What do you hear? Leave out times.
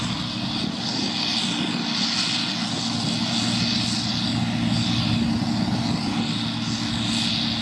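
Case IH Axial-Flow 5088 combine harvester working under load while harvesting barley: a steady drone of its engine and threshing machinery.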